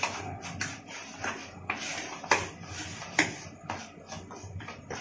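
Metal spoon stirring thick semolina and curd batter in a plastic bowl: quiet, irregular scrapes and clicks of the spoon against the bowl, a few a second, with two louder clicks around the middle.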